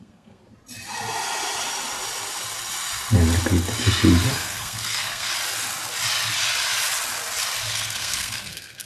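Semolina pancake (rava dosa) batter sizzling on a hot oiled pan as a ladleful is poured in and spread; the sizzle starts suddenly about half a second in and dies away near the end. A brief low sound comes about three seconds in.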